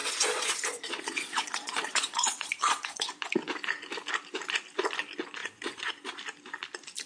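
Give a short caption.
Close-up eating sounds of spicy jjamppong soup with rice and kimchi.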